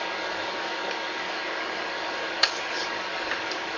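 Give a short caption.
Stewing steak and vegetables sizzling steadily in a Remoska Tria pan on an induction hob, with a faint steady hum underneath.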